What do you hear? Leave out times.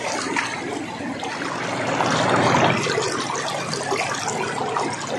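Water sloshing, trickling and splashing as a gold pan is dipped and swirled in shallow river water.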